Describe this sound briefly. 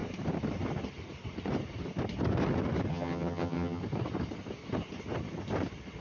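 Express train passenger coach running at speed, heard from an open door or window: a steady rumble of wheels on rails with irregular clicks as the wheels cross rail joints, mixed with rushing air.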